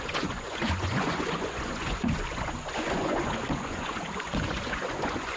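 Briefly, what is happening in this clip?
Water splashing and rushing around a kayak as a hooked smallmouth bass is played and reeled in.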